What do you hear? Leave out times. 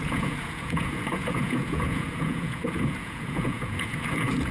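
Musto Skiff hull planing through choppy water in gusty wind: water rushing and slapping against the bow with frequent uneven surges, mixed with wind buffeting the microphone.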